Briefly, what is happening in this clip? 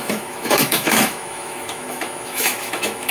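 Handling noises on a workbench: scattered light clicks and knocks as a circuit board and tools are moved.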